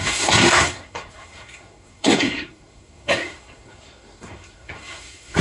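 Handling noises: a vacuum cleaner hose being set down and a shopping bag picked up. These come as about four short bursts of rustling and bumps with quiet gaps between them.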